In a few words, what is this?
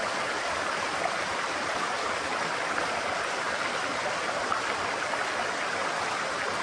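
stream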